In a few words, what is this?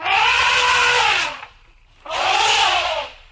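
elephant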